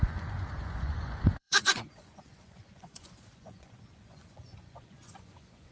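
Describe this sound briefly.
Baby goat bleating.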